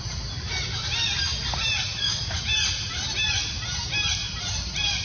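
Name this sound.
bird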